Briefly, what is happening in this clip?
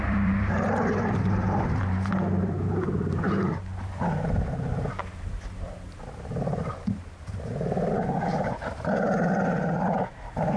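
Dogs growling in a tug-of-war over a ball, play-fighting.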